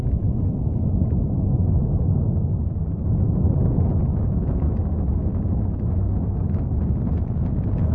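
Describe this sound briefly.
Falcon 9 first stage's nine Merlin 1D engines at full thrust in the climb after liftoff, heard from the ground as a steady, loud low rumble with crackle through it.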